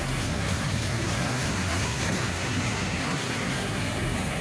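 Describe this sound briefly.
Freight train passing close by: a steady rumble and clatter of railcar wheels on the rails.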